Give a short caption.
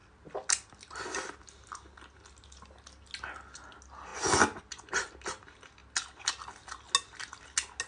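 Close-miked eating: noodles and braised abalone in a thick sauce slurped and chewed wetly, with chopsticks clicking against the plate. The slurps come as several longer wet bursts.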